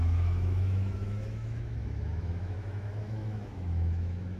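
2019 Spartan ERV Metro Star fire engine responding with its mechanical Q siren and air horn sounding over a loud, low, steady drone. The drone swells again about three and a half seconds in.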